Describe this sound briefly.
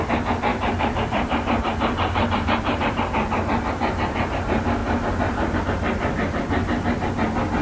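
Brienz Rothorn Bahn rack steam locomotive No. 2 working hard uphill, its exhaust beats chuffing in a steady, rapid, unbroken rhythm.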